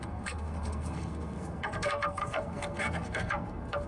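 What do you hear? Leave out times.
Wrench tightening the oil drain plug on a 2006 Toyota Corolla's oil pan.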